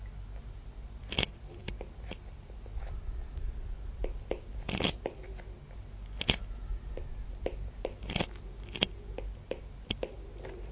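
Stylus tapping and clicking on a tablet screen while digits are written: scattered faint clicks at irregular intervals over low room tone.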